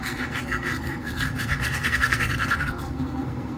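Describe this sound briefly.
Teeth being brushed with a manual toothbrush.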